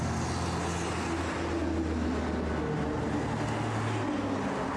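Heavy diesel road traffic: a coach bus and trucks approaching. Their engine drone shifts pitch a few times over steady tyre and road noise.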